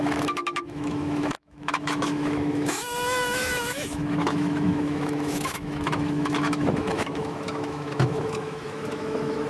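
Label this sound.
power drill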